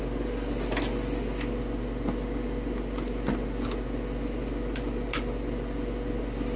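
A few faint clicks and taps of small objects being handled, over a steady background hum; the loudest clicks come about three and five seconds in.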